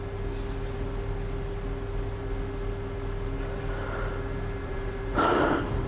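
Steady background hum and hiss with no speech, and one short burst of noise about five and a half seconds in.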